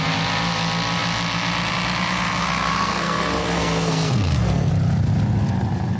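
Formula Offroad sand drag cars launching and racing at full throttle, their engines revving high and steady. About three and a half seconds in, the engine pitch drops sharply, and the engines carry on at a lower pitch.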